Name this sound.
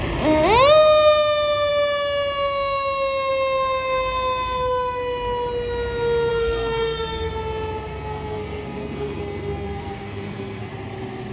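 siren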